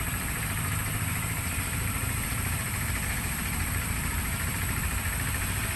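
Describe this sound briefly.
An engine idling steadily, a low even hum with no change in pitch.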